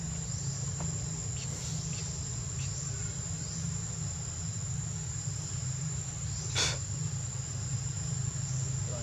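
Steady high-pitched drone of insects such as crickets or cicadas, over a steady low rumble, with a single sharp click about six and a half seconds in.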